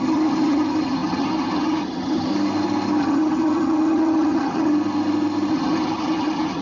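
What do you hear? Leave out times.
Milling machine spindle running steadily with a constant motor whine, drilling through a drill jig into a steel workpiece held in the vice.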